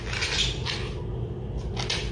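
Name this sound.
tapping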